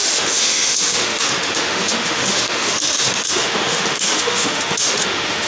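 Light, scattered clicks and taps of plastic keys and keyboard edges as hands press a new replacement keyboard down into an HP EliteBook laptop to seat it, with a brief rustling scrape near the start.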